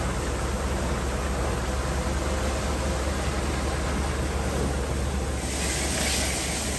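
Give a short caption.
Tractor-driven corn thresher running steadily under load: a constant low drone beneath a dense rushing noise of the threshing drum.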